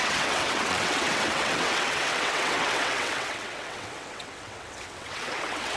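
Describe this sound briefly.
Small sea waves washing in.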